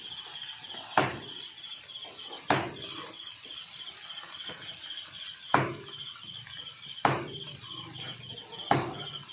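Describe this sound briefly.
Chicken pieces frying in a wok of hot oil over a wood fire: a steady sizzle.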